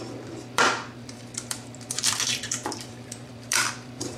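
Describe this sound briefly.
Raw eggs being cracked and their shells pulled apart over a mixing bowl: a series of separate sharp taps and short shell crackles, with the eggs dropping into the mixture.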